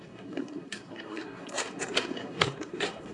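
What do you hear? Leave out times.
A person chewing food close to the microphone.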